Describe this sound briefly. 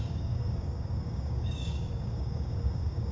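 Steady high-pitched chorus of insects over a low rumble.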